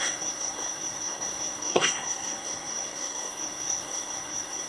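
A metal spoon knocks once against a wooden bowl of beaten egg about two seconds in, over a faint, steady high-pitched trill.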